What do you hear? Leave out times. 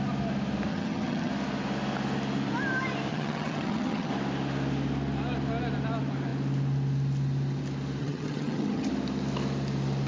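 A steady low mechanical hum from a vehicle or street machinery, with faint voices over it.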